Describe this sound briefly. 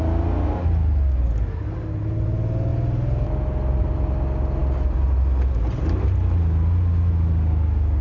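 Air-cooled flat-six engine of a 1987 Porsche 911 heard from inside the cabin while driving, its revs rising and falling through gear changes. It includes throttle blips to match revs on double-clutched downshifts.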